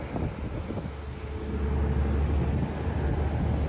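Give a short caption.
XCMG XE215C crawler excavator working.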